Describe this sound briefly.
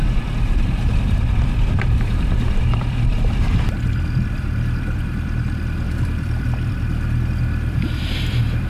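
A small fishing boat's motor running with the boat under way, a steady low rumble with water noise.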